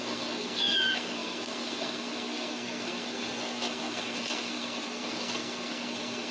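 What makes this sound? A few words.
kitten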